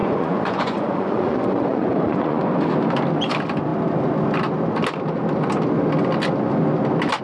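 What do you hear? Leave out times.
Steady airliner cabin noise of an Airbus A350 in flight, heard inside the lavatory, with scattered light clicks and knocks of things being handled.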